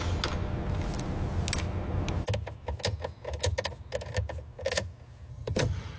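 A low rumble that drops away a little before halfway, then a run of irregular sharp metallic clicks and taps, like small hand tools working on metal fittings, the loudest near the end.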